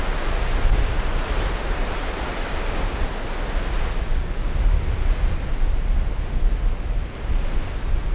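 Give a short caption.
Waves of the Baltic Sea breaking and washing up a sandy beach, with strong wind gusting across the microphone in a steady low rumble.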